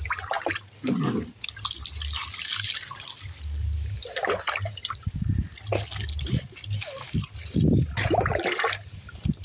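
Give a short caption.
Water poured from a metal bowl over a small dog's coat, splashing and dripping off onto the chair and grass in repeated, irregular pours.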